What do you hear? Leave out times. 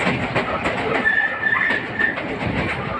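Passenger train carriages running along the track, heard from an open carriage doorway: a continuous rumble and clatter of wheels on rails.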